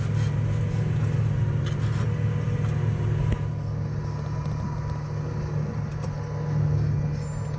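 New Holland tractor's diesel engine running steadily under load while ploughing, heard from inside the cab as a constant low drone. It dips slightly in level a little past halfway.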